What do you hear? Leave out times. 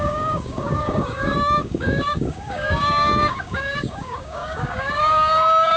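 A flock of domestic hens clucking and cackling, with many overlapping calls.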